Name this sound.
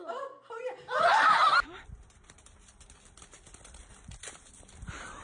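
laughter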